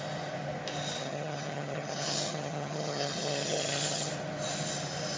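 Plastic Ouija planchette sliding over the board under fingertips, a few short soft scrapes about a second apart, over a steady low room hum.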